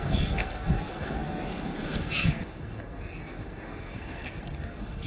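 Wind buffeting the microphone as a steady low rumble, with a few faint, brief sounds above it, the most marked about two and a half seconds in.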